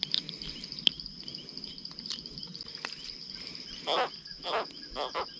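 Insect chorus: a steady high trill with a pulsing chirp beneath it, and four short rasping sounds in the last two seconds.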